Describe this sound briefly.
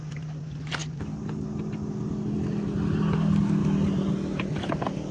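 A small engine running steadily.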